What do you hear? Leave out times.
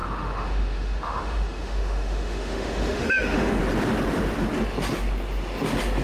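JR Freight EH500 electric locomotive approaching and passing at speed with a long container freight train.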